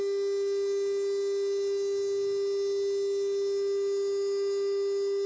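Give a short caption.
Three-horn STL-10 tornado warning siren sounding a loud, steady tone at one constant pitch during a test.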